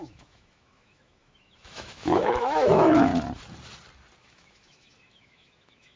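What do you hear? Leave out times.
Lion snarling.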